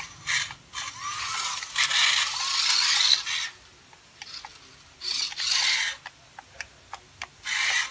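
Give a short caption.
Electric drive motor and gears of an RC car run at high voltage, whining and rattling in repeated short bursts of throttle with pauses between, the pitch rising and falling within each burst.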